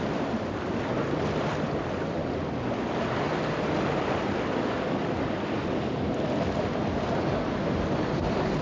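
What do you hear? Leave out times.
Outboard engine running steadily as a center-console boat passes at speed, over rushing spray and waves, with wind on the microphone.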